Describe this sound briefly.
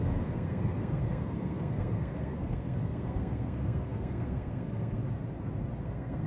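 Steady drone of engine, tyre and road noise inside a moving car's cabin.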